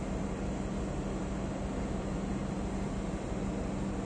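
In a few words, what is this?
machinery hum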